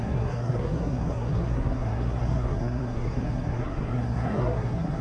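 Steady low machine hum with a faint constant whine above it, the running refrigeration and equipment of a store's seafood department with refrigerated display cases and live-fish tanks.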